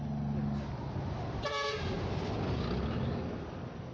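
A vehicle passing on the road, its engine drone and tyre noise steady, with one short horn toot a little before the middle.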